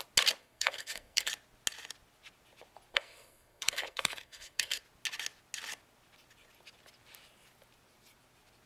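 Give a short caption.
Shiba Inu working a wooden Dog Brick treat puzzle: irregular bursts of quick scratches, clicks and scrapes as claws and nose knock and push the black plastic lids on the board, with short pauses between bursts.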